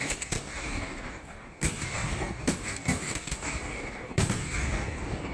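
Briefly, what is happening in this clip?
Aerial firework shells bursting one after another: dozens of sharp booms at irregular spacing, often in quick pairs or clusters, each trailing off in a rumbling echo.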